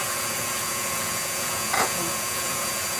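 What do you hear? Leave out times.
KitchenAid stand mixer running with its rotary slicer attachment, a steady motor whir as plantains are pushed through and sliced into thin rounds.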